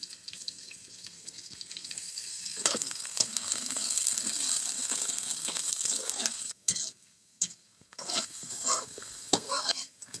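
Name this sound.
frying food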